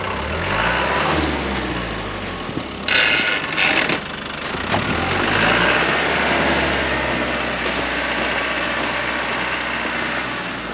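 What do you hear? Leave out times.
Land Rover Defender's engine working hard as it climbs a snow-covered track, the revs rising and falling again and again as the tyres push through the snow.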